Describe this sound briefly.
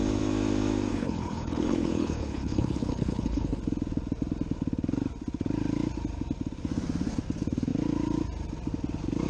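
Dirt bike engine heard from on board while ridden along a trail, its pitch repeatedly rising and falling with throttle and gear changes, steady in some stretches and choppy in others.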